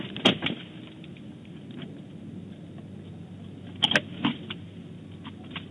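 Bald eagle landing on a stick nest: a cluster of sharp knocks and clatters about four seconds in as it comes down onto the branches. There are two earlier sharp knocks about half a second in and a few light clicks near the end, over steady nest-cam background noise.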